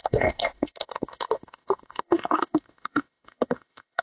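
Beer poured from a bottle into a glass mug close to the microphone, the foaming head crackling and fizzing in irregular small pops that thin out toward the end.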